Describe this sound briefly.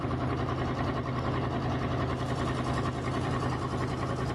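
Northwest 80-D crane's engine running steadily with a strong low drone.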